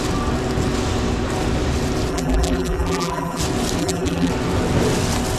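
Steady low mechanical rumble and hum, with faint clicks and a few short high tones.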